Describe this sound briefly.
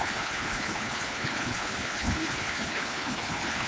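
Rushing water of a rocky stream pouring over rapids.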